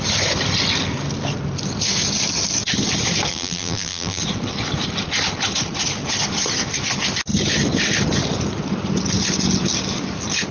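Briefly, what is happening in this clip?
Disposable plastic glove crinkling and shredded raw taro rustling as a hand spreads and presses the yam-cake mixture into a square metal tin: a run of irregular dry crackles and rustles.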